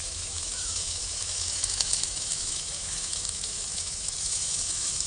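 Suji upma sizzling softly in a hot non-stick kadai: a steady frying hiss with a few faint ticks.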